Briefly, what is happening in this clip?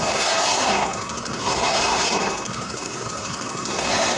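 Fuel injectors on an injector cleaner/tester bench firing rapidly and spraying into graduated cylinders.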